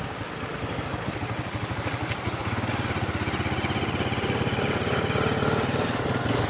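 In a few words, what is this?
scooter engine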